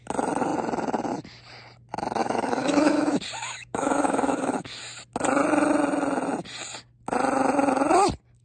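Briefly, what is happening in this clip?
Maltese dog growling again and again with its teeth bared, annoyed at being kissed.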